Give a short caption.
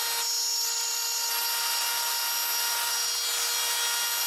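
Biltema wood router serving as the spindle of a homemade CNC mill, running at high speed with a steady whine while its small bit grinds into the wood of a sign and throws out chips.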